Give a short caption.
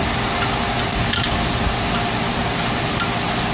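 A steady background hum with scattered small metallic clicks and taps as a small screwdriver works the terminal screws of a heater thermostat and its metal bracket is handled.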